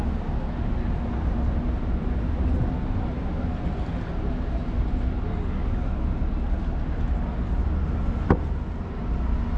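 Outdoor city ambience: a steady low rumble of traffic, with one sharp click about eight and a half seconds in.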